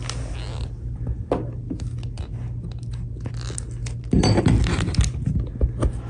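Plastic clicks and clacks as a hose cuff is pushed into a central vacuum's wall inlet, the loudest a quick cluster of sharp clacks about halfway through. Near the end the central vacuum's suction starts as a steady airy hiss that grows louder.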